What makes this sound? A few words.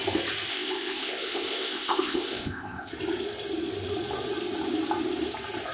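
tap water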